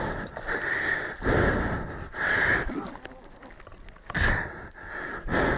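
A man breathing hard and loudly, gasping in and out about once a second, out of breath from exertion; one sharper, louder breath comes a little past four seconds in.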